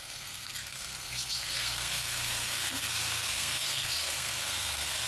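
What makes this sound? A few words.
frying sauce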